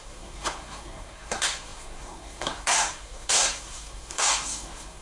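Plastic underside cover panel of a Sony Vaio laptop being pressed home by hand, its clips snapping into place. About six sharp clicks, the loudest three coming about a second apart in the second half.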